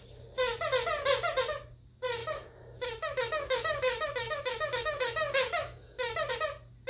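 Plush squeaky toy squeaking rapidly and over and over as a dog chews on it, several squeaks half a second in runs broken by short pauses.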